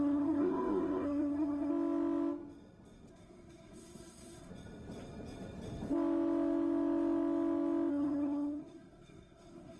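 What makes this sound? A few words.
locomotive horn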